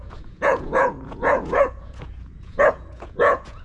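A dog barking: a string of about seven short, separate barks.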